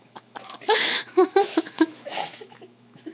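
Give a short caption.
Young women's stifled laughter.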